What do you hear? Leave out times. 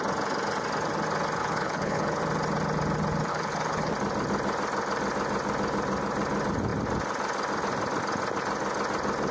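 A wheel loader's diesel engine running steadily.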